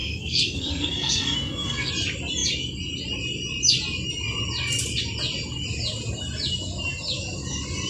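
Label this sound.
rooster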